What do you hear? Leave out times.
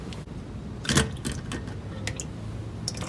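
Leftover engine oil dripping from the sump of an air-cooled VW Beetle as the oil strainer cover plate is unbolted and taken off, with a few sharp metal clicks and stretches of rattling as the nuts and plate are handled.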